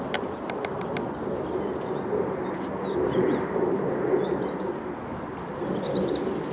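Birds chirping outdoors: short, high calls from small birds come and go over a low rushing background that swells slowly. A few light clicks come about half a second in.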